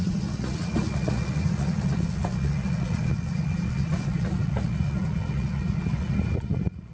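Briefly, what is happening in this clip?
Diesel locomotives of a Union Pacific coal train passing close by: a heavy, steady low engine drone with scattered clicks of wheels over the rail.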